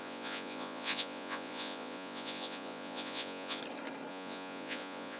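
Hands handling and folding small pieces of cardstock for a mini envelope: scattered soft taps, clicks and paper rustles.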